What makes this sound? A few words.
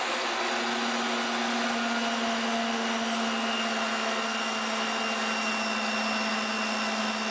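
pipe threading machine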